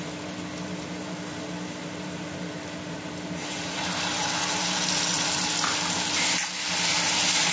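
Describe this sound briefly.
Sliced onions, garlic and curry leaves frying in oil in a stainless steel kadai, a spatula clicking and scraping against the pan as they are stirred.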